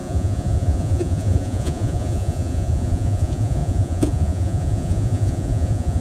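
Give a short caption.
Vehicle engine idling with a steady low rumble, heard from inside the cab.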